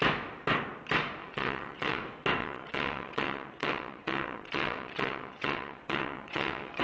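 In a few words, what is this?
dumbbells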